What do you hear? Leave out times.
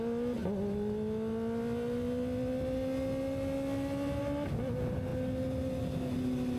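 2024 Kawasaki Ninja ZX-6R's 636 cc inline-four engine accelerating hard, its pitch climbing steadily from low revs.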